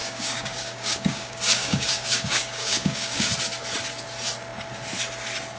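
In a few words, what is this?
hand tool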